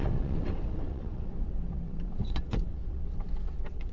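A 4x4's engine running steadily as the vehicle drives through shallow river water, with a few brief clicks and knocks a little past halfway.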